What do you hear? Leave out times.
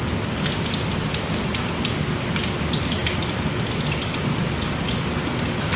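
Tap water running in a thin, steady stream and splashing into a pot and sink, with small scattered ticks of handling.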